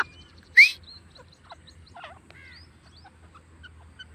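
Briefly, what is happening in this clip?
Grey francolins calling.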